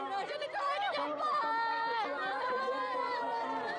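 A woman shouting and crying out in Khmer close to the microphone, with other voices overlapping, her cries long and drawn out with sliding pitch.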